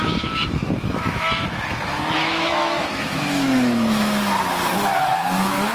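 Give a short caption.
Historic competition cars, a Citroën 2CV first and a BMW E30 last, driven hard one after another: engines revving up and dropping back through the gear changes.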